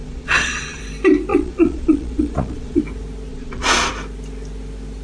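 A woman laughing: a breathy outburst, then a quick run of about seven short 'ha' pulses that fall in pitch, followed by a breathy exhale about a second later.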